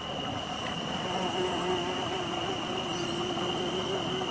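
A fly buzzing in flight around the dung pile, a faint hum whose pitch wavers, from about a second in until near the end.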